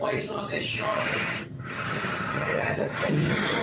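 A person's voice, mumbled and breathy with no clear words, followed by a short falling vocal sound near the end.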